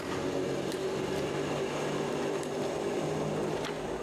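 A steady mechanical hum with a few sharp clicks about a second apart.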